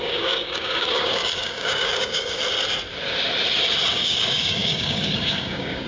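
US Air Force Thunderbirds F-16 single-engine jet flying past low overhead, a loud continuous jet roar that swells about halfway through.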